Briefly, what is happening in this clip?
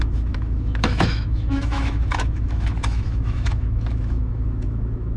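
Plastic food packaging handled on a counter: a cherry-tomato clamshell clicking and a plastic bread bag crinkling.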